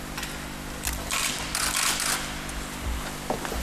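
Holy water being sprinkled from a metal aspergillum: a few short hissing swishes and spatters, bunched between about one and two and a half seconds in, with a couple of small clicks, over a faint steady hum.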